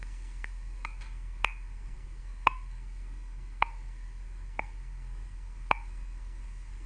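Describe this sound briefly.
Close-miked mouth sounds.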